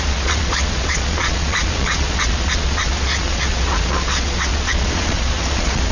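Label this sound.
pen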